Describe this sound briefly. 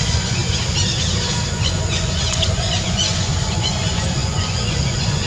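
Outdoor ambience: a steady high insect drone with scattered short bird chirps over a low rumble.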